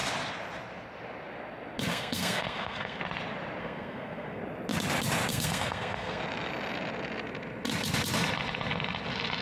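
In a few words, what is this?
fireworks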